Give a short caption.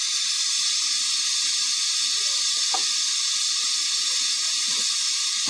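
Compressed air hissing steadily from an air hose at a trailer tire whose bead is not yet seated.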